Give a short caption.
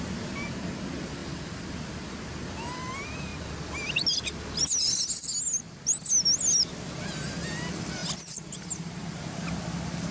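A baby macaque screaming.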